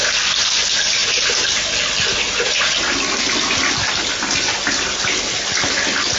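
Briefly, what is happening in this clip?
Water running or splashing, a fairly quiet, steady wash with many small irregular drips and splashes.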